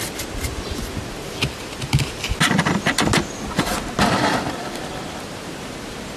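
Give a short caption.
Knife carving a V-notch into a green branch: scattered small cuts, clicks and scrapes of the blade on the wood.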